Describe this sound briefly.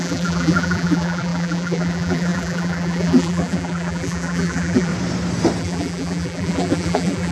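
Two local passenger trains passing each other on adjacent tracks: a steady low drone under the carriage wheels clacking over rail joints.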